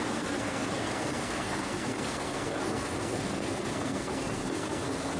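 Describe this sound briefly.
Steady, loud mechanical rumble and hiss with a constant low hum running through it, the sound of vehicles or machinery going by.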